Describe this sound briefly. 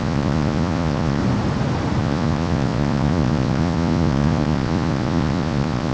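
Steady, even hiss of background noise picked up by open microphones, with nothing else standing out.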